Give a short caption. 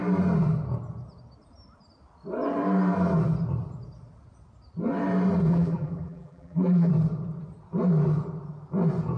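Male lion roaring: three long roars that fall in pitch.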